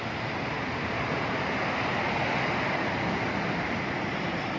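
Steady rush of road traffic passing under a concrete flyover, swelling a little in the middle, mixed with wind noise on the microphone.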